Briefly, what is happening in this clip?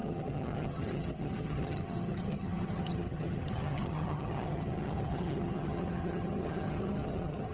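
Open-cockpit Locost race car's engine running at moderate revs, heard on board with wind and road noise. The pitch rises and falls gently with the throttle, with no hard revving.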